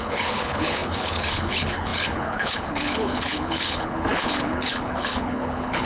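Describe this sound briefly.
Steel trowels scraping and rubbing wet cement mortar into the joints between flagstones, in many short, irregular strokes with a few brief pauses.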